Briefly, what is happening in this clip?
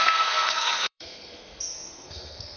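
Basketball game sound in a large sports hall: a ball bouncing on the hardwood floor.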